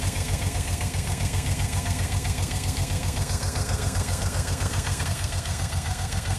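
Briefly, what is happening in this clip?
Heavy diesel engines of a farm tractor and a mud-bogged Scania 113 truck running with an even, fast pulsing beat.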